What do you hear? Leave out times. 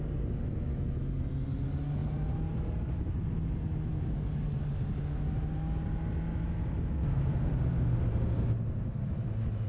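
Inline-four motorcycle engine heard from on board at a relaxed cruise, its note rising and falling gently with the throttle.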